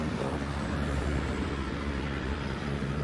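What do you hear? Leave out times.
Highway traffic: cars and semi trucks passing, their tyre and engine noise swelling and fading with each pass.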